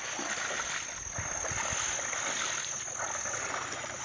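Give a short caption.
Shallow river water sloshing and splashing as men wade through it pushing a push net, with wind buffeting the microphone in irregular low thumps. A thin, steady high tone runs underneath.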